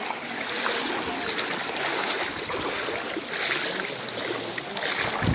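Mahanadi river floodwater flowing past in a steady rushing wash, with a low thump near the end.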